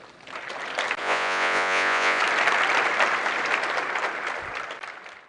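Audience applauding at the end of a talk. Many hands clap, building up about half a second in, then dying away near the end.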